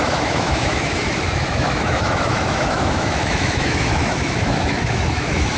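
Small waves washing up on a sandy beach, with wind rumbling on the microphone.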